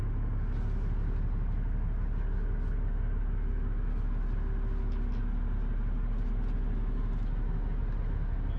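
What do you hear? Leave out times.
Fishing boat's engine running steadily while underway.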